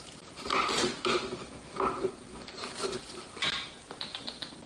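Four light, sharp taps with soft scratching between them: a hand tapping and handling a cardboard box and cat toys to lure a kitten in.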